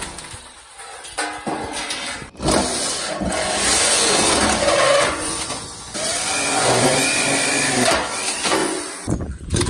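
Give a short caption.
Electric drill cutting through a stainless steel pan with a 30 mm carbide hole saw: the motor whines and grinds, rising and falling in pitch as the cutter bites into the metal, with a few sharp knocks.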